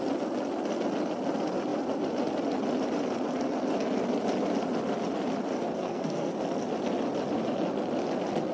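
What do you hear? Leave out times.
Wheels of a trolley suitcase rolling over a rough road, a steady rattling rumble.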